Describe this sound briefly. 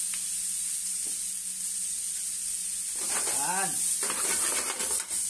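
Chopped tomatoes and onions sizzling hard in hot oil in a frying pan over a high gas flame. A metal spoon stirs them and scrapes against the pan again and again.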